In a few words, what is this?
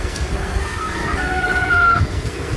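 rooster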